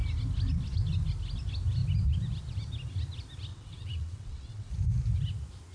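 Small birds chirping in quick, rapid notes, thick at first and thinning out after about three and a half seconds, over an uneven low rumble that swells twice.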